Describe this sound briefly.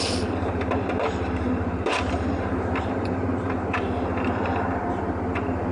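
Hand tools working nuts on a truck alternator mount: irregular sharp metallic clicks and clinks, about seven of them, over a steady low hum.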